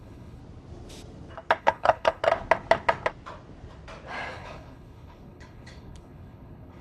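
A quick run of about nine or ten sharp taps in under two seconds: chocolate-topped peanut butter cups being tapped against a hard kitchen surface to settle and smooth the chocolate. A short hiss follows about a second later.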